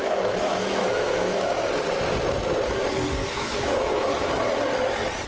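Handheld power tool motor running under load overhead, its pitch wavering up and down, stopping abruptly near the end.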